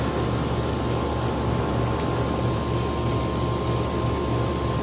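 Steady mechanical hum: a low drone pulsing about twice a second, under a thin steady whine and a faint hiss.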